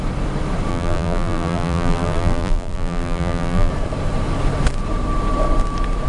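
Fendt tractor's diesel engine running steadily as it pulls a loaded Bergmann manure spreader over a field, with a thin steady whine above it and a couple of sharp knocks about a third and three quarters of the way through.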